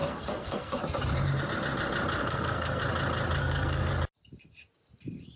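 T1N Sprinter van engine cranking rapidly and rhythmically, catching about a second in and then running steadily with a strong low note, until it cuts off suddenly near the end.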